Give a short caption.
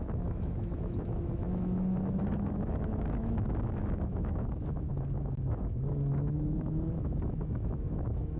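Mazda MX-5 Miata's four-cylinder engine pulling through an autocross course, its revs swelling and dropping again and again between corners, heard from the open cockpit with wind buffeting.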